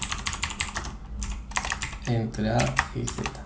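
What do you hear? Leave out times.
Typing on a computer keyboard: runs of quick keystrokes with short pauses between them.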